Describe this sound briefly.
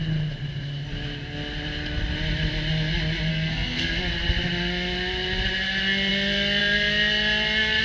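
Spec Racer Ford Gen3's four-cylinder engine at race pace, heard from the open cockpit over wind noise.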